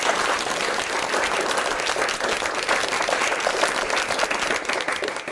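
Audience applause: a large crowd clapping steadily, dying away near the end.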